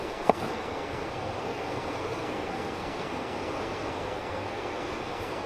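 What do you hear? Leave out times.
Wavy-bladed knife chopping bell pepper into thin strips on a wooden cutting board.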